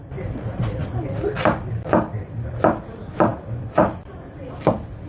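Kitchen knife cutting a Korean zucchini into chunks on a wooden cutting board: six sharp knocks of the blade meeting the board, starting a little over half a second in and coming roughly every half second to second.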